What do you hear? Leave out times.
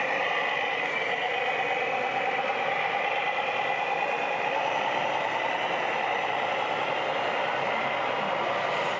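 Scale RC model trucks running on an indoor track, a steady engine-like sound whose pitch drifts slowly up and down over a constant din.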